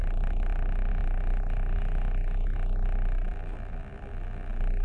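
Steady low rumble of a vehicle engine idling, heard from inside the cab. It eases off briefly about three and a half seconds in, then comes back.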